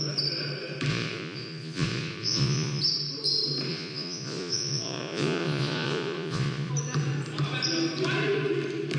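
Pickup basketball on a hardwood gym floor: the ball bouncing and sneakers squeaking in many short, high chirps, with players' voices echoing in the large hall over a steady low hum.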